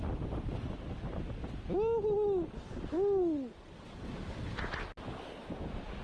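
Strong wind buffeting the microphone over the wash of sea waves. A bit past one and a half seconds in come two short arched pitched calls, about a second apart, that sound like a voice.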